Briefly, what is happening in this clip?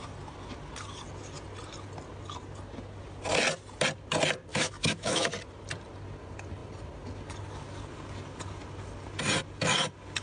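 Thick freezer frost being scraped with a utensil: several clusters of quick rasping strokes with quieter stretches between, over a steady low hum.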